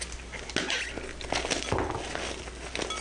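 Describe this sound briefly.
Hands crushing and crumbling reformed gym chalk in a ceramic bowl: dense, irregular dry crunches and crackles, with a few louder stretches of grinding later on and small clinks of chalk pieces against the bowl.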